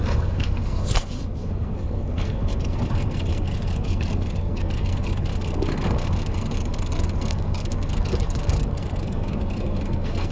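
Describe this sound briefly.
Fishing boat's engine running steadily with a low hum.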